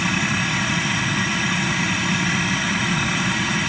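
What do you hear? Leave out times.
Gas brazing torch flame burning steadily, with no change in level, as it heats a copper tube joint to red heat while brazing rod is fed in.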